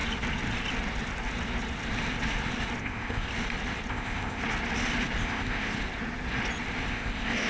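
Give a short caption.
Wind buffeting on a helmet-mounted camera's microphone and tyre noise from a road bike rolling on tarmac.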